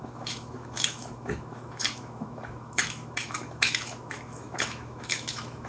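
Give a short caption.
Close-miked chewing and biting of a slice of pizza.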